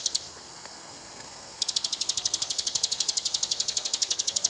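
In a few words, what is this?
prinia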